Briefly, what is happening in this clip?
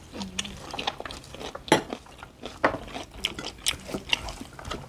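Eating sounds of two people at a meal of rice and curry: wet chewing and mouth clicks, with a spoon clinking and scraping against plates and bowls, in short irregular clicks throughout.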